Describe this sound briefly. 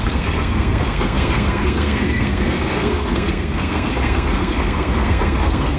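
Freight train's boxcars and tank cars rolling past close by: a steady rumble of steel wheels on rail, with scattered clicks and clanks as the wheels pass over the track.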